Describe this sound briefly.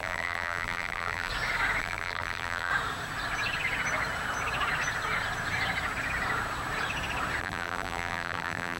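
A dense, steady chorus of many small animals calling at once, countless short overlapping notes, with a few louder calls standing out now and then.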